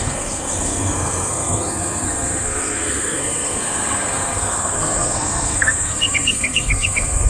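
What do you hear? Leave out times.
A steady high-pitched insect chorus, with short bird chirps coming and going, over a low steady rumble.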